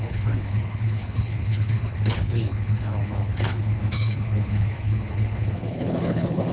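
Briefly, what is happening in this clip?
Race car engines running.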